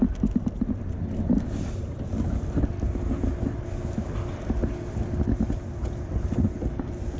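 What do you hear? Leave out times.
Water slapping and knocking irregularly against the hull of a small boat, with wind rumbling on the microphone.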